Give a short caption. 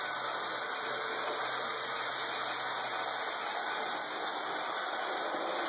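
Lionel toy train running around its metal track: a steady whirring rush from its motor and wheels on the rails.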